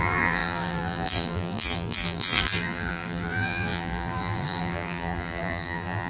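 Sharp metallic clicks and taps, about five in quick succession between one and two and a half seconds in. They come from a magnetic pick-up tool and a valve tappet bucket knocking against a Suzuki Hayabusa's aluminium cylinder head.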